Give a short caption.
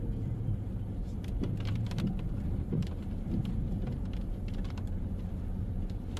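Street traffic on a rainy day: cars running and passing as a steady low rumble, with scattered sharp clicks and knocks.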